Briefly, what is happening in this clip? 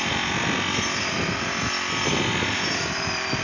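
Brush cutter's small engine running under load as its blade, fitted with a grass-gathering frame, mows through tall para grass; the engine pitch rises and falls as it cuts.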